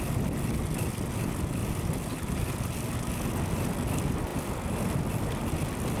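Wind buffeting the microphone on a moving bicycle, a steady low rumble from riding into a headwind.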